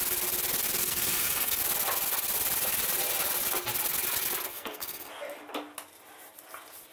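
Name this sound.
sandpaper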